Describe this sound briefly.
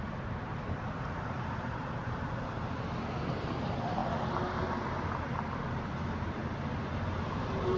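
Road traffic with heavy diesel trucks.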